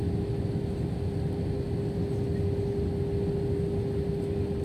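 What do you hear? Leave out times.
Jet airliner cabin noise on approach to landing.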